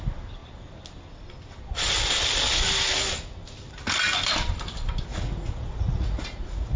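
Cordless mini chainsaw cutting into a cherry branch, one hissing burst of about a second and a half, followed about a second later by a shorter crackle of snapping twigs.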